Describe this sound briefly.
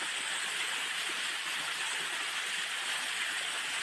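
Waterfall pouring over rocks: a steady, even rush of water.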